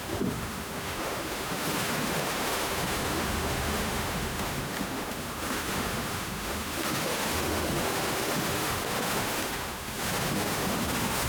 Incoming tide ... open lavaliers on t bar fastened to fishing landing net pole ...
Whitby, UK, 25 November 2016, 10:10